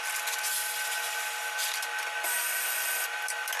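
Electric espresso grinder running a purge cycle to bring fresh beans into the grinding chamber: a steady motor whine over the gritty noise of beans being ground.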